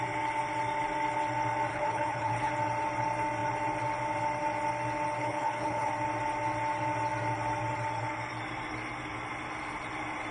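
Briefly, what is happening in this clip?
SEMIRAL SM 45 radial drill running with its spindle turning and the automatic power feed lowering the quill: a steady gear whine over a motor hum.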